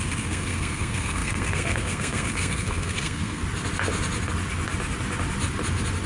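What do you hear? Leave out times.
Coloured pencil shading lightly on paper: a faint, steady scratching.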